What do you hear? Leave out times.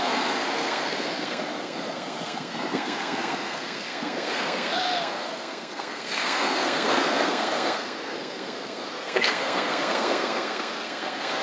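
Surf breaking on a sandy beach.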